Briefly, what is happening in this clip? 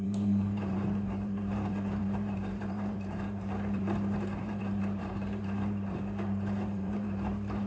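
Midea front-loading washing machine's drum motor running with a steady hum as it turns the drum and tumbles the wet clothes, with a patter of clicks from the load.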